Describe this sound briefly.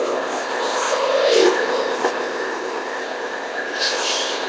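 Road and engine noise inside a moving car, with many short wavering tones rising and falling over it.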